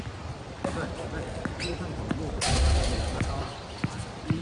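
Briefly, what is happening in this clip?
Tennis balls struck by rackets and bouncing on an outdoor hard court: a string of sharp pops and thuds at irregular intervals.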